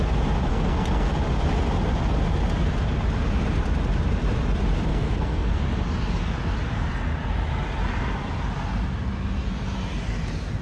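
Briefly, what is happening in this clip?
1984 Chevrolet El Camino SS under way at road speed, heard from inside the cabin.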